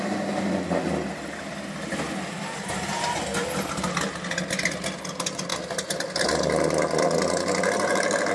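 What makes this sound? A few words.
car engine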